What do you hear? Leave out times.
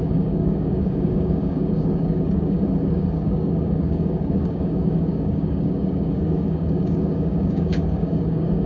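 Cabin noise inside an Airbus A320-200 taxiing: the jet engines at low taxi power give a steady hum with a low drone.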